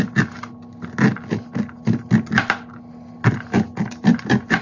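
A chef's knife cutting kernels off an ear of corn, its blade tapping and scraping on a plastic cutting board in quick irregular runs of sharp taps, with a faint steady hum underneath.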